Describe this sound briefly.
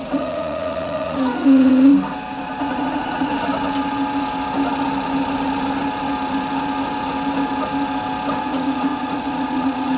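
Stepper motors of a homemade 3D printer whining as the print head and gantry move. The steady tones shift in pitch in steps as the moves change speed.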